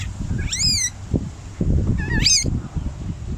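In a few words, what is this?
monkey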